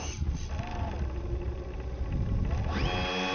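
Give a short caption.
Electric motor of a radio-controlled model boat whining, with wind buffeting the on-board microphone and water splashing at the hull.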